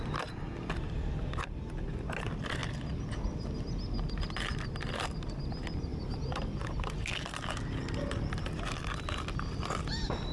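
Close handling noises from a caught fish being unhooked with forceps: irregular clicks and scrapes over a steady low rumble, with a faint thin high tone through the middle.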